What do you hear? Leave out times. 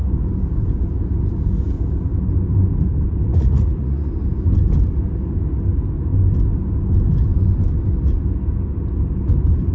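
Opel Astra H on the move: a steady low rumble of engine and tyre noise, with scattered light clicks and rattles.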